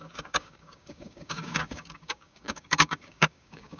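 Irregular light plastic clicks and rattles from a CD player's disc tray and mechanism being handled, the tray slid out and taken off so its drive belt can be removed.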